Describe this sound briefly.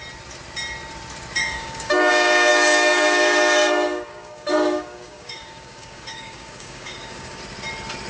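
Freight locomotive air horn sounding three blasts of several notes together.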